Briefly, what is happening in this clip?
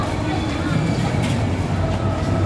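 Busy market ambience: background chatter of shoppers over a steady low engine rumble.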